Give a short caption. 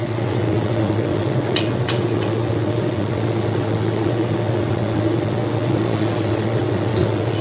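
Metal clinks and clicks of a wrench working the 10 mm cylinder-head bolts on a 1970 Harley-Davidson Leggero's 65cc two-stroke engine as they are loosened.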